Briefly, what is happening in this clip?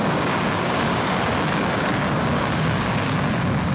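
MiG-21 LanceR C fighter's Tumansky R-13 turbojet running at full power and on afterburner for a take-off run: a loud, steady jet noise.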